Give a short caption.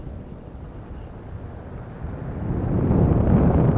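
Wind rushing over the microphone of a camera on a balloon payload string as it swings in flight.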